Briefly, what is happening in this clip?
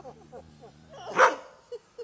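A dog barking.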